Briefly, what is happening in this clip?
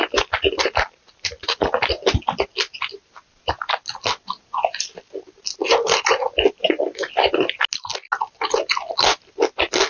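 Close-miked chewing and biting of large meat dumplings, some air-fried until crisp: quick runs of clicky, crunchy mouth sounds in bursts with short pauses.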